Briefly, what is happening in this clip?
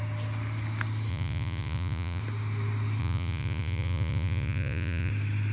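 A steady low engine drone, slowly growing louder, with a faint hiss above it.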